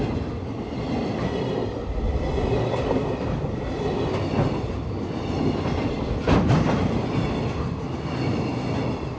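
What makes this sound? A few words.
freight train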